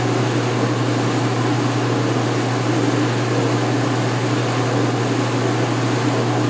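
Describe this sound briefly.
2016 Speed Queen top-load washing machine in its final spin, its belt-driven tub running with a steady, even hum that does not change.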